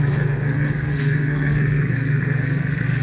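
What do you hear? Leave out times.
A steady low hum over a faint even background noise.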